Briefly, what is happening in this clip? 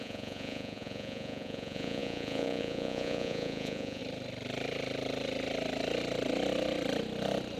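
KTM 450 dirt bike's single-cylinder four-stroke engine running under throttle, revving up and falling back again and again.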